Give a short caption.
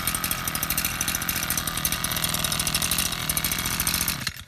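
Small petrol engine of a used Japanese brush cutter (grass trimmer) running loudly with a fast, even beat on a test start.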